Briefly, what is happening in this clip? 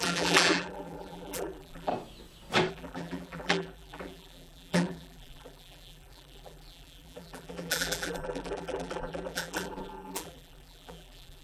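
Hammer tapping on a metal drill-press vise that holds a nut.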